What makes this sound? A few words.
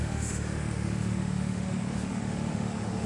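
vehicle engine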